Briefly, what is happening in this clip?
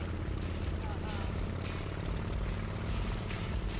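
V-twin cruiser motorcycle engine running steadily at road speed, heard from on the bike.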